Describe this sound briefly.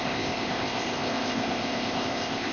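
Steady hum of shop appliances around a coffee-dispenser counter.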